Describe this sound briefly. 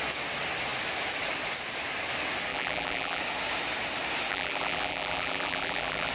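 Heavy rain pouring down onto tarpaulin awnings and a flooded street, a loud, steady, dense hiss.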